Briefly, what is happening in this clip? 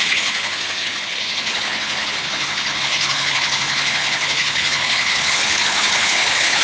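Diesel engine of a 2007 Sterling L9500 dump truck idling steadily, heard close to the open engine bay, with a steady hiss over the low engine note.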